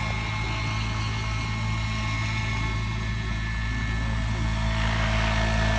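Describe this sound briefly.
Vario Schweizer 300C scale model helicopter flying low, its drivetrain giving a steady high whine over the rotor noise.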